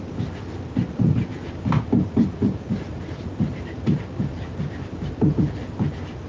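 Marker writing on a whiteboard: a run of short, faint strokes, with one sharper tap a little over one and a half seconds in.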